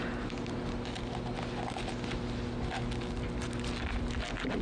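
Fillet knife working through a crappie's flesh and ticking over its rib bones, with scattered small clicks and wet handling noises, over a steady low hum.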